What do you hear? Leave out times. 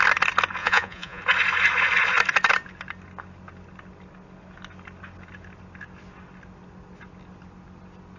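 Helicopter crashing through trees into the ground.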